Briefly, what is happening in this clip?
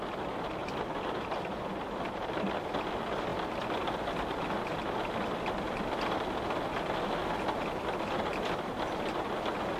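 Heavy rain beating on window glass.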